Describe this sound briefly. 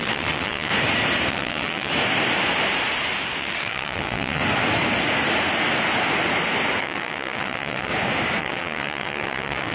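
Rough sea surf rushing and breaking against the shore, a loud steady wash of water that swells and eases, dipping briefly a few times.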